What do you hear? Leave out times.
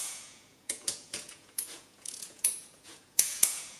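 Ratchet-head torque wrench clicking as it tightens camshaft-area bolts on a Subaru cylinder head. The sound comes in short runs of quick ratchet clicks, stroke after stroke.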